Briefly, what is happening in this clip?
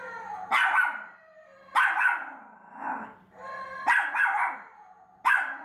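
Dog barking and howling.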